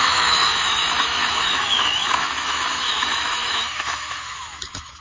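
STIHL GTA 26 mini battery chainsaw starting up suddenly and running, cutting a fallen branch, with a high motor whine that dips briefly in pitch about two seconds in. It winds down near the end.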